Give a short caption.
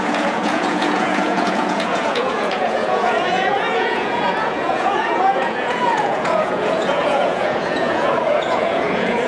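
Spectators' voices and chatter filling a gymnasium during a basketball game, with a basketball bouncing on the hardwood court.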